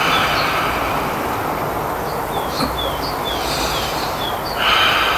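Deep inhalations of Wim Hof-style breathing: one at the start and another near the end, with a passive exhale between. A small bird chirps in the background, short falling calls about twice a second.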